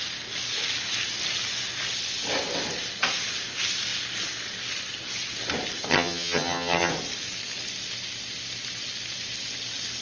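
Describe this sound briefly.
Tiger prawns sizzling in hot oil in a nonstick frying pan, a steady high hiss. They are stirred in the pan.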